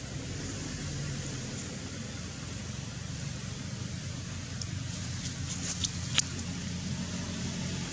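Low, steady rumble of road traffic or a vehicle engine that slowly grows louder, with a few faint high clicks near the middle.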